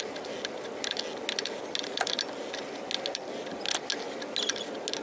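Ratchet and socket on a plastic oil filter housing cap, giving a string of sharp, irregularly spaced metallic clicks as the socket is seated and the cap is tightened.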